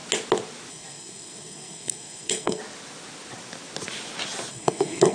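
Small plastic clicks from a hand working a thumbstick joystick module: two quick pairs of sharp clicks, then softer handling rustles and a few light clicks near the end.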